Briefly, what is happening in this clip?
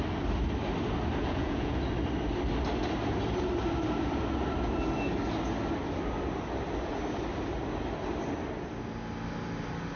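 R46 subway car running through a tunnel: a steady rumble with scattered clicks of the wheels over rail joints.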